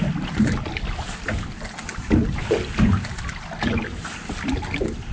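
Water lapping against the hull of a small fishing boat, with wind rumbling on the microphone and a few light knocks.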